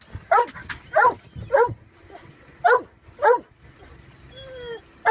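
A dog barking again and again: seven short barks, mostly in pairs about half a second apart, with a brief whine shortly before the last bark.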